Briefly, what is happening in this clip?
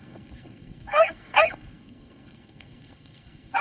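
Rabbit-hunting dog barking on a rabbit's trail.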